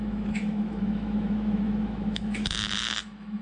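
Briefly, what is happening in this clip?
Steady hum from a tool held at the aluminium turbo actuator housing, with small metal clicks and scrapes as a pick works at the part in the vise.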